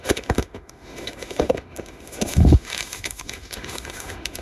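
Paper pages and plastic sheet protectors rustling and crinkling as they are leafed through by hand, with sharp snaps of the sheets and a duller thump about two and a half seconds in.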